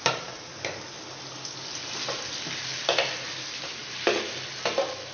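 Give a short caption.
Urad dal batter poured into hot sesame oil in an aluminium kadai, sizzling steadily, with several sharp clicks through it.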